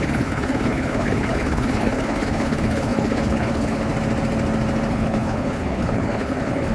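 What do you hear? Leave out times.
Kato hydraulic excavator's diesel engine running steadily.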